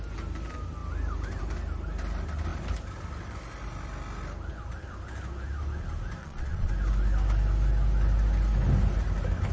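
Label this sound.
siren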